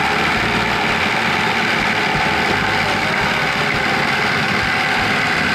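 Corded electric jigsaw running steadily as it cuts through plywood.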